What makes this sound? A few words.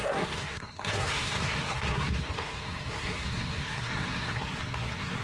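toy tractor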